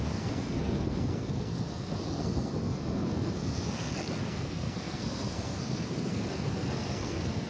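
Sea surf breaking and washing over shoreline rocks, with wind buffeting the microphone as a steady low rumble.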